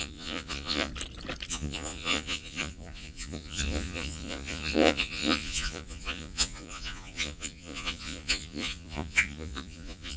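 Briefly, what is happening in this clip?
Close-miked eating of mushrooms in thick spicy sauce: wet chewing and sauce-laden mouth sounds.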